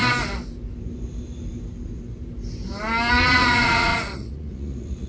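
A man snoring in his sleep: drawn-out, pitched snores on each breath, about every three and a half seconds. One tails off just after the start and a full one comes in the middle.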